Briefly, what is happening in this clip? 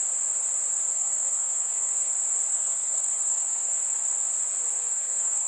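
A steady, high-pitched chorus of crickets trilling without a break.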